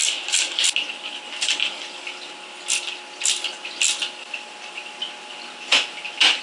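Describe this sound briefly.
A mallet striking an SR Suntour Epixon suspension fork.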